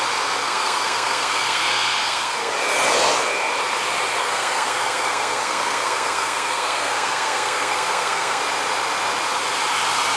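Handheld hair dryer fitted with a diffuser, blowing steadily with a thin steady whine over the rush of air. It grows briefly louder about two and a half to three and a half seconds in.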